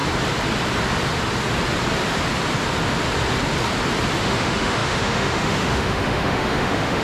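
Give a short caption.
Chilliwack River running high and fast in flood after torrential rain: a steady, unbroken rush of water.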